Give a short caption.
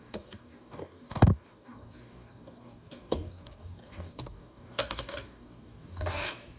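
Plastic food-storage container being handled and its snap-on lid pressed into place: a series of irregular clicks and knocks.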